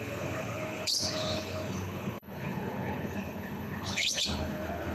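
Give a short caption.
Fischer's lovebird calling.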